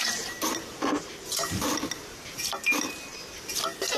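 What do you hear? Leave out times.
Liquid poured in several separate pours.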